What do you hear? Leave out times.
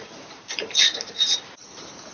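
Irregular metallic clicks and clinks of hand tools, a socket and extension being fitted together and put onto the exhaust manifold nuts of a Citroën 2CV engine.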